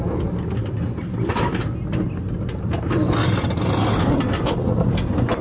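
Small mine-railway train running on narrow track: a low rumble with repeated clicks and knocks from the wheels and cars, growing louder about three seconds in.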